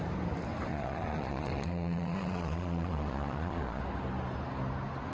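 Steady road traffic noise, with a vehicle engine's low hum growing louder about one and a half seconds in and then easing off.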